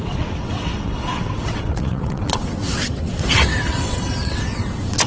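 Sharp clicks from a baitcasting rod and reel being handled: one a little under halfway through and a louder one near the end, with a brief scraping rustle between them. A steady low rumble runs underneath.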